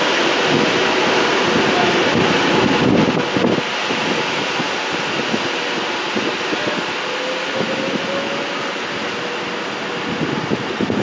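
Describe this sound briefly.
Class 390 Pendolino electric train moving through a station: a steady running noise broken by a few sharp knocks.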